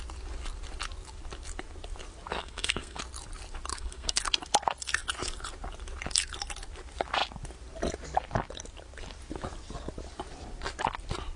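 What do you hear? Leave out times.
Close-miked biting and chewing of crispy fried food, with many short crunches scattered throughout, over a low steady hum.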